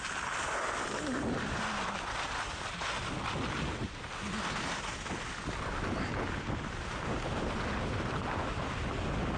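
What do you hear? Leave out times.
Wind buffeting an action camera's microphone during a fast ski descent, with skis scraping over packed, rutted piste snow. The sound is continuous, swelling and easing as speed and turns change.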